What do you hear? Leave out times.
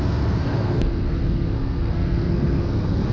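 KTM 1290 Super Duke R's V-twin engine, fitted with an Austin Racing exhaust, running steadily under way.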